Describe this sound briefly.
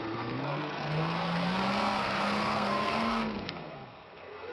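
Nissan Patrol Y60's 4.2-litre straight-six diesel running low.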